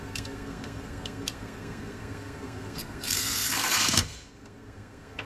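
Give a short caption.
Power tool running in two bursts while removing bolts.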